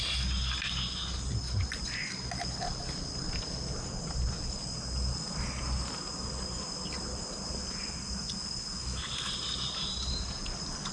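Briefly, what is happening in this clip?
Night-time jungle insects, a steady high-pitched chorus of several even tones. Now and then there are light clicks and taps of utensils on cups and a pot.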